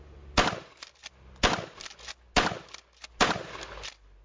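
IAC Hawk 981R 12-gauge pump-action shotgun fired four times in quick succession, about a second apart. Each blast is followed by the clack of the slide being racked back and forth to chamber the next buckshot shell. The action cycles each round without a problem.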